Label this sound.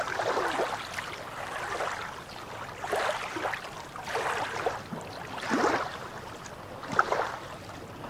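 waves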